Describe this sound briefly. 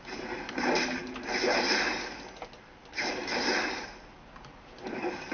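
Typing on a computer keyboard.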